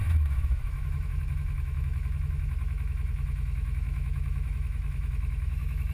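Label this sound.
vehicle engine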